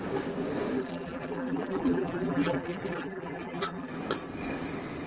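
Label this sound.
train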